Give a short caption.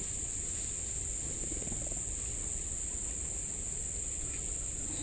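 Steady high-pitched drone of insects.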